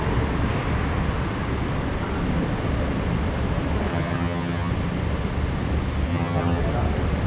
Ascolto il tuo cuore, città, I listen to your heart, city. Several chapters **SCROLL DOWN FOR ALL RECORDINGS** - Round midnight students at college in the time of COVID19: Soundscape
"Round midnight students at college in the time of COVID19": Soundscape
Chapter CXXXVI of Ascolto il tuo cuore, città. I listen to your heart, city
Thursday, October 21st 2020, six months and eleven days after the first soundwalk (March 10th) during the night of closure by the law of all the public places due to the epidemic of COVID19.
Start at 11:36 p.m. end at 00:07 a.m. duration of recording 30’41”